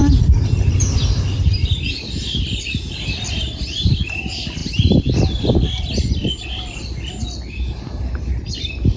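Many small birds chirping and twittering together in a dense, continuous chorus, with a few low thuds about halfway through.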